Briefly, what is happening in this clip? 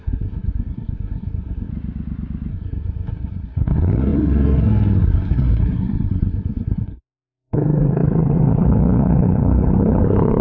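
Triumph Thunderbird Storm parallel-twin breathing through a British Customs Predator exhaust.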